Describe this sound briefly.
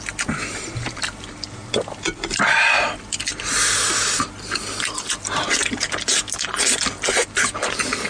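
Close-miked eating sounds: chewing and biting into braised pork nose and zucchini, a dense run of sharp wet clicks and crunches.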